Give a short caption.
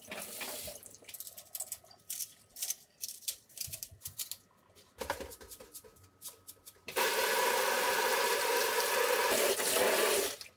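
Kitchen tap running into a stainless steel sink as bunches of young radish (yeolmu) greens are rinsed under the stream, the splashing coming and going as the greens are moved in and out of the water. A few light clinks of tableware open it.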